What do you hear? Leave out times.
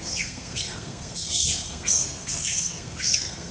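Macaque giving short, high-pitched calls in clusters.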